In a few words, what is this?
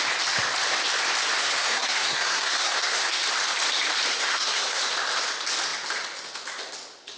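applause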